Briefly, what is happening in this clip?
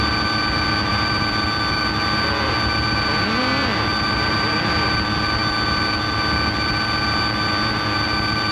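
Cabin drone of a Piper Cherokee's piston engine and propeller in cruise flight: a steady hum made of several held tones.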